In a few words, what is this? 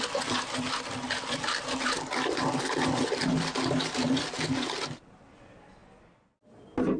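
pouring liquid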